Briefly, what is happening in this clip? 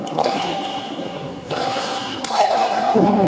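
Hard pelota ball struck bare-handed and slamming off the front wall of an indoor court.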